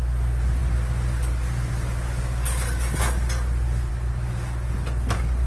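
Steady low engine drone aboard a catamaran under way. A few sharp clatters come from the oven door and the metal baking tin as the muffins are taken out and set on the stovetop, about two and a half seconds in and again near the end.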